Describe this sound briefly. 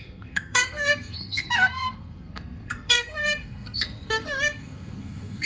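Alexandrine parakeet vocalizing in a string of short squawks and chirps, each bending in pitch.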